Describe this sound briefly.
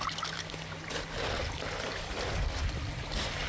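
Water trickling and gurgling.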